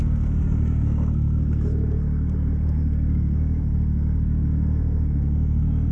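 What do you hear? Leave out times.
Snowmobile engine running under way, its pitch rising and falling as the throttle changes.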